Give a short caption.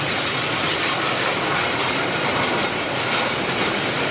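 Diesel-electric locomotive passing close.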